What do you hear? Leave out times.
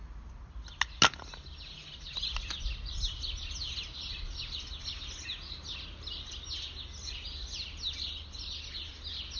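Outdoor ambience: faint bird chirps.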